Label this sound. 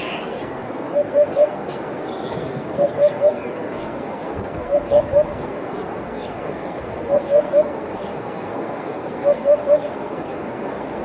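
hoopoe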